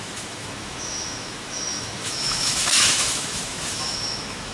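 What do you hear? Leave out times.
Forest ambience.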